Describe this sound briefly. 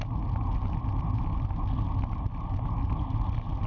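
Wind rushing over the microphone of a bicycle's handlebar-mounted camera during a fast road-race ride: a steady, loud low rumble.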